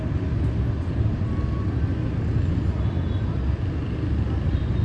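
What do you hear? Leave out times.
Steady low rumble of city street traffic, mostly motorbikes and cars, heard from high above.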